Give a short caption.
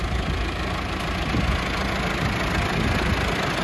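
Massey Ferguson 385 tractor's four-cylinder diesel engine running.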